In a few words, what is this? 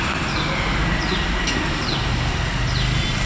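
bird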